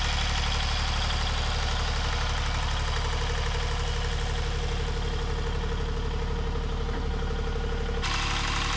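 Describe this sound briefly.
Mini excavator engine running steadily while its hydraulic arm lifts a full water tote.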